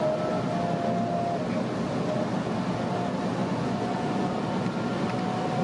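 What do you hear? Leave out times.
Cabin noise of a Sydney Trains M-set (Millennium) electric train under way: a steady rumble of wheels on rail with the whine of the traction inverters and motors.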